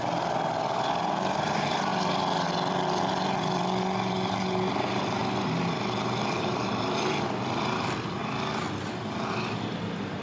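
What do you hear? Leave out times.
Lifted pickup mud trucks' engines running hard at high revs through a mud bog.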